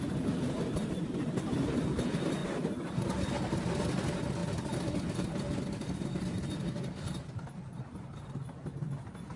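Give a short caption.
Cambodian bamboo train (norry) running along the rails: a steady motor-and-wheel rattle from the cart and track.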